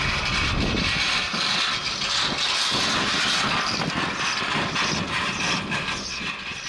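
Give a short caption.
Riblet double chairlift running, heard from a chair on the line: a steady low hum.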